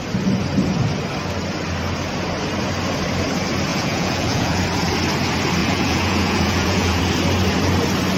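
A steady rush of flowing floodwater with a low engine hum underneath, slowly growing a little louder.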